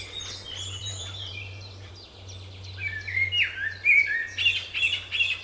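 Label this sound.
songbird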